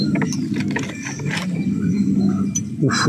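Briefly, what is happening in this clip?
A knife and fork cutting through a breaded schnitzel on a wooden serving board, with a few light clicks of the cutlery over a steady low background hum.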